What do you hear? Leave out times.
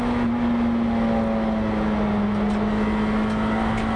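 Honda Integra DC2's four-cylinder engine heard from inside the stripped, caged cabin, pulling hard at high revs on track, its pitch creeping steadily upward.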